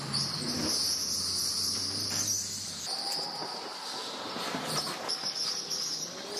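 Electric go-kart running on an indoor track: a steady high-pitched motor whine over a low hum. Both drop away about three seconds in, and the whine picks up again a second or so later.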